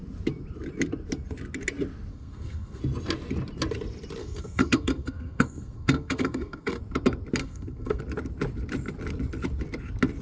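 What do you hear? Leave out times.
Hands handling wiring and a sensor lead in a heat pump outdoor unit's control panel: irregular clicks and taps of wire, connectors and sheet metal.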